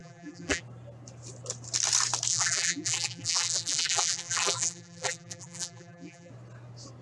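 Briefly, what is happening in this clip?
A plastic hockey card pack wrapper being torn open and crinkled by hand.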